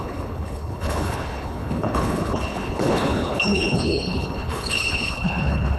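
Badminton rackets striking a shuttlecock in a doubles rally, about five sharp hits roughly a second apart. From about the middle on, court shoes squeak on the hall floor.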